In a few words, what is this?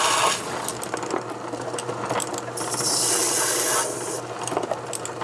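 lathe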